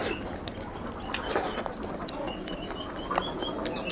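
Wet chewing and lip-smacking clicks of a person eating gulab jamun by hand. A small bird chirps a quick run of short, high, repeated notes in the background through the middle.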